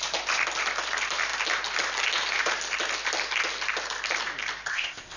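Audience applauding, thinning out and fading away about four and a half seconds in.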